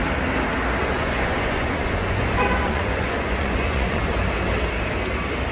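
Steady background rumble and hiss, like city traffic, with a brief faint tone about two seconds in.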